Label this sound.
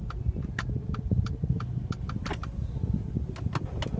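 turn signal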